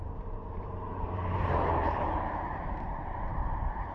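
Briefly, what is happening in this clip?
Wind buffeting a chest-mounted action camera's microphone while riding a bicycle on a paved road, a steady low rumble.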